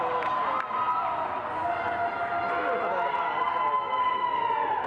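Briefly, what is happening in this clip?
Many children's voices shouting and calling at once across an open football pitch during youth matches, with a few sharp knocks.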